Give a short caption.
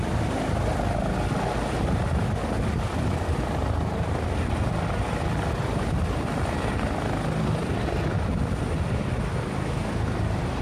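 Emergency helicopter's rotor and turbine engine running steadily and loudly as it hovers low and descends to land, with a thin steady high whine above the rotor noise.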